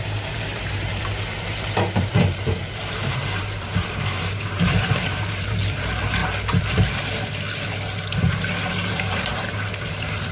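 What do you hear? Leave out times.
Tap water running into a stainless steel bowl in a steel sink, with a few knocks as leaves and an eggplant are rinsed.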